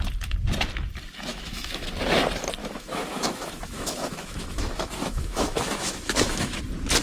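Footsteps crunching on loose gravel and rock: an irregular run of crunches and small stones clattering underfoot as hikers walk up a rocky wash.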